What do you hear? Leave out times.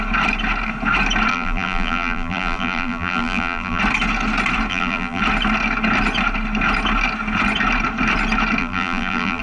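Hesston 4590 small square baler running under load, its mechanism clattering in a steady, regular rhythm over a constant mechanical drone.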